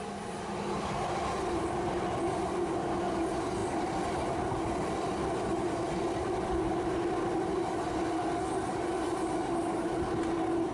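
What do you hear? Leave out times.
Electric multiple-unit passenger train running through a station platform without stopping.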